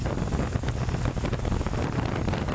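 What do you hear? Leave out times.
Multirotor's electric motors and 15x5.5 propellers buzzing steadily, heard from the camera on the craft, with a high motor whine above the prop hum.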